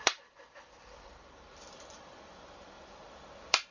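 Two go stones set down on a wooden go board, each with one sharp clack, the second about three and a half seconds after the first.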